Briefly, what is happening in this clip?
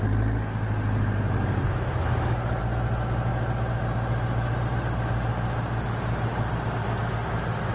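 Diesel engine of a Fortschritt ZT tractor running steadily while plowing snow with a front blade, its engine note shifting in pitch a few times.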